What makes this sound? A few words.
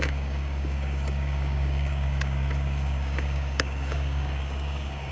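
engine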